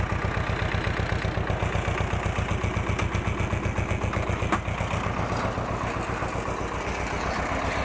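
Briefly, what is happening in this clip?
Ursus C-330 tractor's two-cylinder diesel engine running with an even, pulsing beat.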